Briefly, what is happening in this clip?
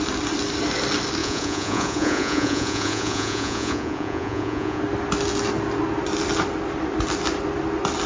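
Workshop metalwork noise: a steady machine hum with scattered knocks and light metallic clinks.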